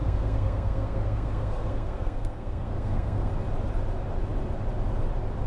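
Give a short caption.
Scania R410 truck's 13-litre inline-six diesel running steadily on the move: a low, even engine drone over road noise.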